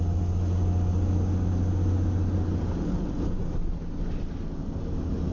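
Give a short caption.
Cummins ISL inline-six diesel in a 2006 Orion VII bus idling.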